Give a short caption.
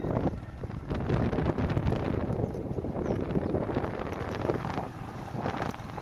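Wind buffeting the microphone of a camera on a moving vehicle, a dense low rumble that rises and falls unevenly.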